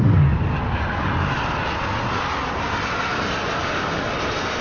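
A-4B Skyhawk's single J65 turbojet on a close, low fly-past: loudest right at the start, where its pitch drops quickly as it passes, then a steady jet roar as it flies away.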